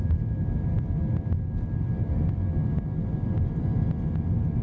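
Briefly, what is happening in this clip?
Airbus A320 heard from inside the cabin as it rolls on the ground.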